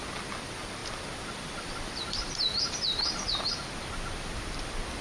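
A bird calling: a quick run of about five high, swooping notes about two seconds in, over faint open-air background noise.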